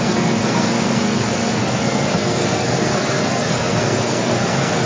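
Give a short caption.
Steady rushing noise from the ventilation and air conditioning of an MTR M-Train car standing at a platform.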